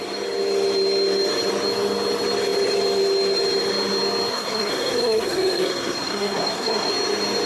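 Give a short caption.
Hoover bagless cyclonic upright vacuum cleaner running on carpet: a steady motor whine with a high thin tone, its level rising and falling slightly as it is pushed back and forth. A freshly repaired machine working normally.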